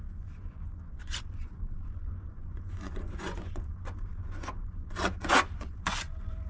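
Irregular short scraping and rubbing strokes, about a dozen, the loudest about five and a half seconds in, over a steady low rumble.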